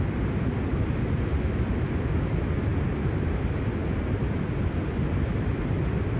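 Water released through the open spillway gates of a concrete gravity dam pouring down the spillway chute: a steady, even rushing, heaviest in the low range, from a flood-control release.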